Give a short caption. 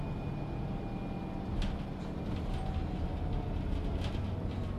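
Setra S 415 NF city bus on the move, its diesel engine running with the pitch shifting as it speeds up and slows.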